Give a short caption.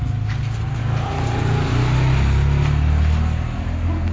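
A passing road vehicle.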